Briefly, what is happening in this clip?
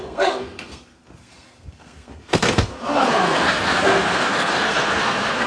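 A couple of short shouts.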